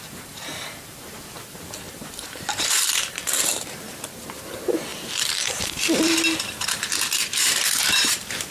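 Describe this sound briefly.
Clattering and clinking of small hard objects being handled and moved about, in several bursts.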